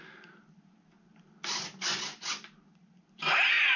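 Electric motor of an RC Corsair spinning up briefly with the propeller removed: a loud whine that rises and then falls in pitch as it spools down, near the end. It is being run to check that it turns the right way. Three short buzzes come a second or so before it.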